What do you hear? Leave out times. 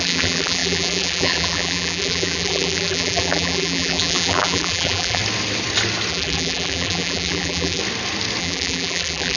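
Tamarind fish curry boiling in a clay pot just after the fish has gone in: a steady sizzling hiss with a few small pops here and there.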